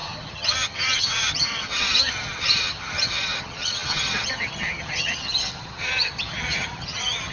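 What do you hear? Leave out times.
Several birds chirping in quick, overlapping calls.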